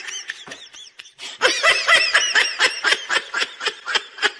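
High-pitched laughter: a few short chirp-like squeals, then from under two seconds in a rapid run of giggles, about five a second, that fades near the end.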